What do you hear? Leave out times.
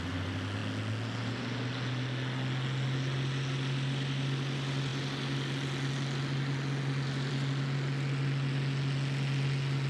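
Allis-Chalmers farm tractor engine pulling a weight-transfer sled under full load.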